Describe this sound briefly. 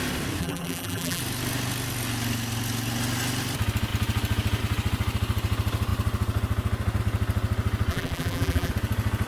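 Polaris ATV engine running as the quad is ridden over a dirt and grass trail.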